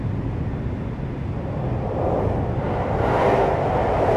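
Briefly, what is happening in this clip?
JR West 521-series electric multiple unit running on the line, its motor car KuMoHa 521-34 giving a steady rumble of wheels on rail.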